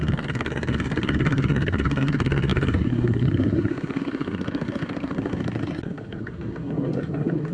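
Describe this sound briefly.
Kubota ZT140 single-cylinder diesel engine of a two-wheel power tiller running under load while the machine is bogged in deep mud.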